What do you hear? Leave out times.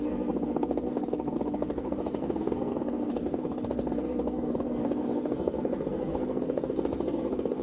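Skylift truck's engine running steadily.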